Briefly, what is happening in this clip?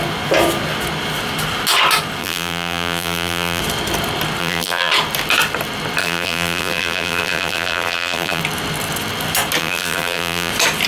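Hand tools and small metal parts being handled while the air filter and 24 mm Mikuni carburetor come off a small engine: a screwdriver working a hose clamp.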